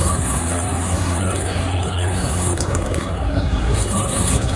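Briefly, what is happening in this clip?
Water spraying from a hose's plastic trigger spray nozzle onto a chicken's foot to rinse it.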